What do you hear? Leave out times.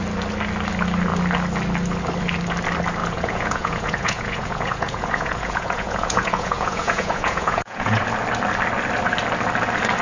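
Thick vegetable curry of bamboo shoot, potato and eggplant boiling in a kadhai: a steady crackle of popping bubbles.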